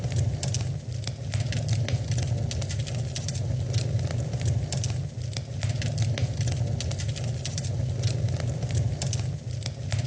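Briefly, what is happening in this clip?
Wood fire crackling in a fireplace, with frequent sharp pops and snaps over a steady low rumble.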